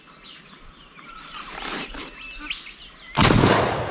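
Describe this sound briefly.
Many birds calling and chirping at dawn.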